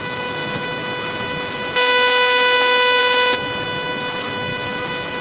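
A faint, steady electrical buzz with a stack of overtones on the audio line, which grows louder for about a second and a half in the middle.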